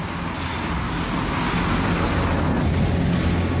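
Road traffic: a steady engine hum and road noise that grow gradually louder across the few seconds, as of a motor vehicle drawing near.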